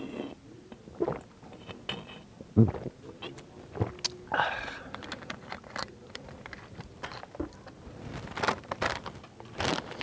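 Loud, exaggerated open-mouthed crunching and chewing of Takis rolled tortilla chips, a fast, irregular run of sharp crunches.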